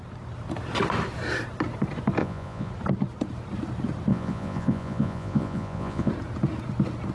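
Phillips screwdriver turned by hand, driving a screw into the plastic HVAC housing: a run of small, irregular clicks and ticks, a few each second.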